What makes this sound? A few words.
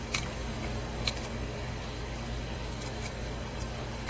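hand tool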